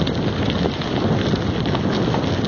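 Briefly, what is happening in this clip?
Wind rushing over the microphone: a steady noise that rises and falls a little, with a few light clicks.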